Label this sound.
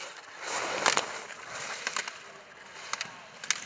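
skis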